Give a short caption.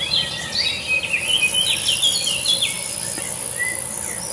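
Summer field ambience.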